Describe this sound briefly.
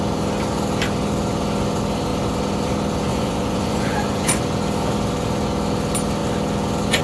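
A steady machine hum runs throughout, with a few short, sharp metallic clicks as a breaker bar and wrench turn the bolt of a bushing press tool.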